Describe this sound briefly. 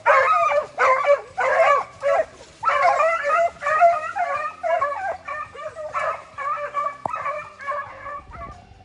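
A pack of beagles baying and yelping in quick overlapping cries, hounds in full cry on a snowshoe hare's trail.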